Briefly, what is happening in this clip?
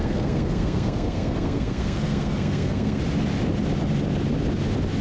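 Wind buffeting the microphone over the rush of a cruiser's wake spray, with the steady drone of the Sea Ray 400 Sundancer's twin engines at cruising speed. The sound holds level throughout.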